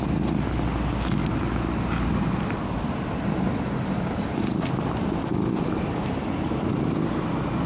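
A black-and-white stray cat purring as it is massaged: a low, continuous purr that swells and fades.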